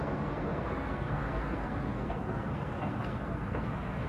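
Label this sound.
ambient noise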